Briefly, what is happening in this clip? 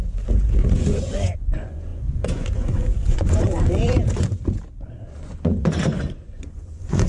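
Rummaging through a plastic wheelie bin: bin bags rustling and glass bottles clinking and knocking as they are handled, many sharp knocks in a row, with indistinct voices now and then.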